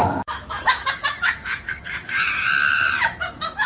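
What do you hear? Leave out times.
High-pitched, cackling human laughter in quick, rapid pulses.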